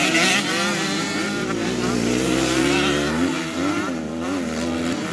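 Motocross dirt bikes racing on a dirt track, their engines revving up and down continuously as the riders work the throttle.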